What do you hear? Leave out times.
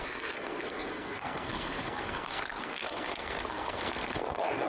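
River water flowing steadily.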